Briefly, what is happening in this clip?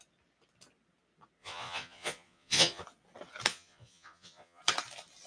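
Hockey card box packaging being opened by hand: plastic wrapping crinkles with many small clicks and taps.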